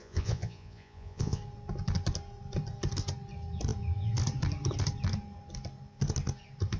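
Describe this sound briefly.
Typing on a computer keyboard: keystrokes in quick, irregular runs.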